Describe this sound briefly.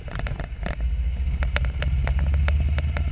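Motorcycle engine and wind noise on the move, with a low steady running sound that swells and eases several times.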